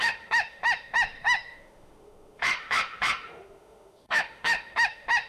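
White-tailed eagle calling: quick runs of short, sharp repeated calls, about three a second, in three runs separated by brief pauses.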